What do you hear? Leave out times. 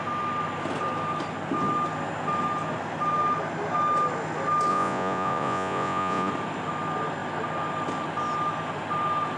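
Fire truck's warning beeper sounding steadily, a single high tone repeated at even intervals, over street noise.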